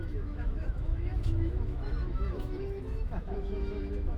Paris, Boulevard Richard Lenoir, Market ambience with accordion player
Market ambience with accordion player